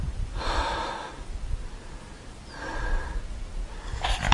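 A hiker breathing hard after a steep climb: two long breaths about two seconds apart over a low rumble, with a brief sharp click near the end.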